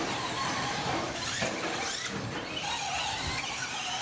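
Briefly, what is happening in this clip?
1/10-scale two-wheel-drive short course RC trucks racing: the high-pitched whine of their motors and drivetrains rising and falling in pitch as they accelerate and brake, with scattered knocks from landings and bumps.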